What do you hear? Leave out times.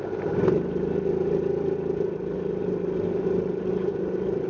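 A vehicle's engine running steadily while driving along a wet gravel road.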